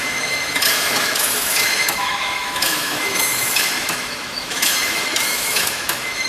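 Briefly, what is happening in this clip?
Crimped wire mesh weaving machine running.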